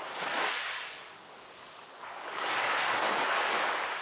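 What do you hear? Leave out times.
Ocean surf: waves breaking and washing up a shore.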